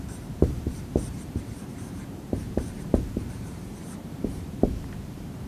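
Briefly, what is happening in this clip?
Whiteboard marker writing on a whiteboard: irregular short taps and scratches of the felt tip as the words are written.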